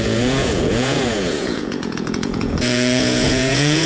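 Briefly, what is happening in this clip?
Poulan Wild Thing two-stroke chainsaw running and cutting logs, its engine pitch repeatedly sagging as the chain bites and picking up again between cuts.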